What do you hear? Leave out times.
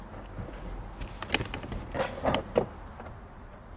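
Plastic wiring connectors for a car wing mirror clicking home.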